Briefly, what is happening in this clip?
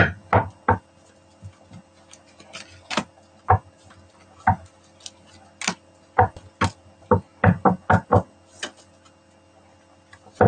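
Tarot cards being dealt by hand onto stacks, making irregular sharp clicks and taps as cards snap off the deck and land, a few louder knocks among them.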